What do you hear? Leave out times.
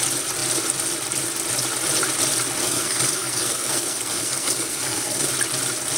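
2012 LG top-load washer's tub spinning with water rushing and the drive motor humming steadily.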